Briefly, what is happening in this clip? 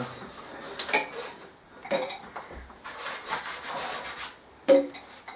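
Brushes scraping and a rag rubbing over paper laid on the floor, broken by many short clicks and knocks of paint pots and tools being handled.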